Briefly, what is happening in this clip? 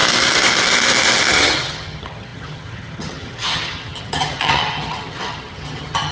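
Electric arc welding on steel horseshoes with a 120 V AC welder.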